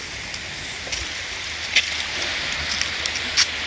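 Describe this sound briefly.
Shallow water lapping and rippling over a muddy tidal shoreline: a steady hiss, with a few sharp ticks.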